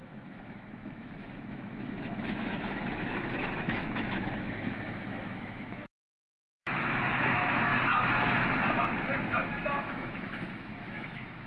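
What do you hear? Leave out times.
Buses driving past on an unpaved gravel road, engine and tyre noise on the loose surface.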